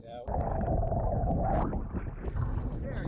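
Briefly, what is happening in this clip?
A sea kayak capsizing and rolling back up: a splash as it goes over.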